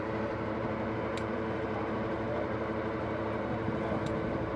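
Truck-mounted borewell drilling rig running steadily: a constant machine drone with a steady hum, and two faint ticks, about one and a half seconds in and near the end.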